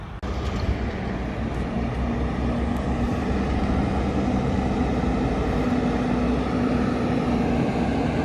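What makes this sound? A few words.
truck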